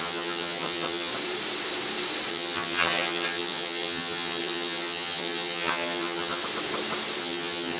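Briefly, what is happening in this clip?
Standing DR Class 99.23–24 2-10-2T steam locomotive hissing steadily with steam.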